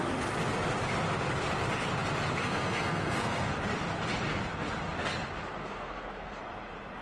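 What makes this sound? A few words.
freight train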